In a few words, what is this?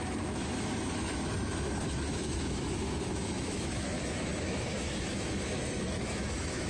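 freight train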